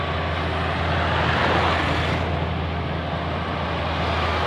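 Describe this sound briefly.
Motor grader's diesel engine running under load as it works the blade through soil.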